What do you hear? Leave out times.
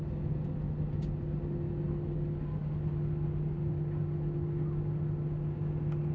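Cabin noise of a jet airliner taxiing: the engines' steady idle hum, a low drone with a fainter higher tone over it, and a low rumble from rolling along the taxiway. A few faint ticks come and go.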